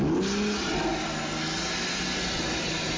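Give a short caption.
Vehicle engine running at idle.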